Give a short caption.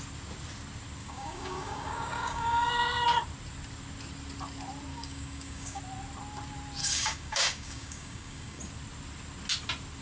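Crosman F4 break-barrel air rifle being handled and cocked.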